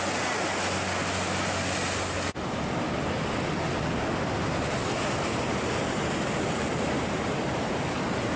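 Rushing water and spray over a steady hum from a motorboat's outboard motor. About two seconds in there is a sudden cut, and after it waves and wind buffet the microphone.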